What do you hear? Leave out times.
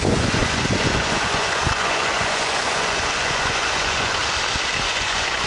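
Wind rushing over the microphone of a camera carried by a moving skier, with the steady hiss of skis sliding on packed snow.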